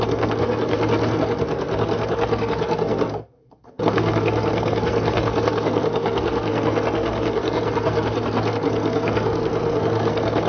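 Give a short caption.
Domestic sewing machine running fast and steadily, its needle stitching through fabric in a rapid even rattle.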